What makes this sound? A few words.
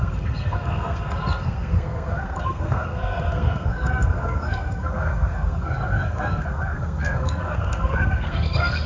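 bird flock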